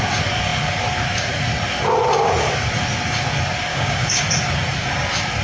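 A person snoring: a loud snore at the start and another about two seconds in, about one every three seconds.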